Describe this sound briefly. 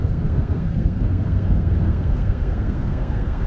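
City street ambience: a steady low traffic rumble with vehicles passing and indistinct voices.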